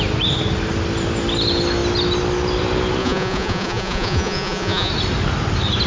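Outdoor ambience of small birds chirping and twittering in short high calls over a constant low rumble. A steady low hum runs underneath and fades out about three and a half seconds in.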